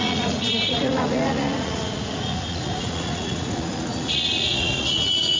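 Busy street din: people's voices, vehicle traffic and horns tooting, heard twice in short bursts, the second longer, near the end.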